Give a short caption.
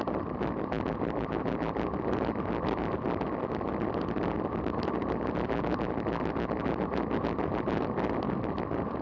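Wind rushing over the microphone of a camera mounted on a road bicycle at about 30 mph: a loud, steady buffeting roar with no break.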